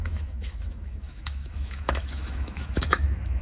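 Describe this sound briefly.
Circlip pliers fitting a circlip onto the shaft at the centre of a motorcycle-type clutch hub: a few scattered light metal clicks over a low rumble of handling noise.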